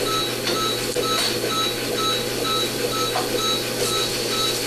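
Veterinary vital signs monitor beeping in time with an anaesthetised cat's pulse, about two short beeps a second, matching its heart rate of roughly 125–130 beats a minute. A few faint clicks from surgical instruments during suturing.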